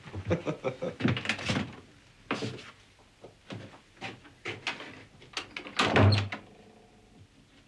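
A door being handled, with a run of knocks and clatters, then shutting with a heavy thud about five and a half seconds in.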